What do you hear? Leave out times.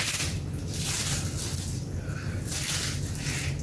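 Parchment paper rustling and crinkling in irregular swells as hands lift it and roll a raw bacon weave around a sausage log.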